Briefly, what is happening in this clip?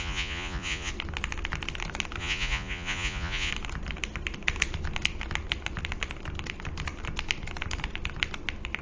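Continuous typing on a mechanical keyboard (OwLabs Jelly Epoch, polycarbonate plate) fitted with lubed Durock Lavender switches and PBT keycaps: a dense, steady stream of keystrokes with a deep-sounding keystroke.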